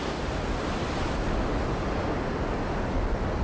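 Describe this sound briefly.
Fast, rain-swollen river rushing, a loud, steady roar of water with a deep rumble.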